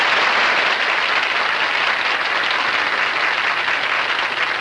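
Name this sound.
audience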